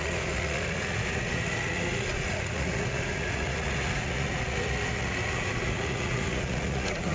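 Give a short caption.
A vehicle being driven along a road: its engine runs steadily, its pitch slowly rising and falling several times, under heavy wind and road rumble.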